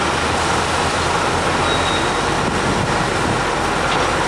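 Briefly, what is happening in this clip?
Heavy diesel earth-moving equipment, a Caterpillar excavator and a bulldozer, working with engines running in a steady mechanical din.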